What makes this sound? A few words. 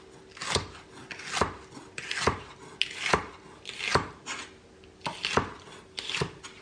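knife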